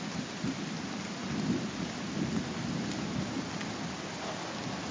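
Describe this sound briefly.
Steady outdoor ambient noise: an even, rain-like hiss with an uneven low rumble beneath it and a few faint ticks.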